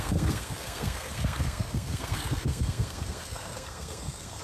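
Wind buffeting the microphone in uneven gusts, a low rumble that rises and falls.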